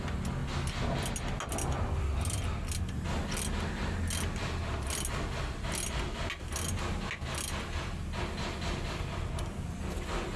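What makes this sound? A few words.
hand tools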